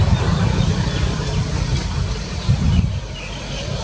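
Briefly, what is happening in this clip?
Airbus A350's Rolls-Royce Trent XWB jet engines running as the airliner rolls along the runway.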